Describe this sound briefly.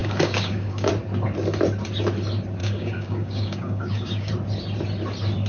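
Soaked buff willow rods being bent and woven into a wreath hoop: scattered creaks, sharp clicks and rustles as the rod ends are worked back into the weave. A steady low hum runs underneath.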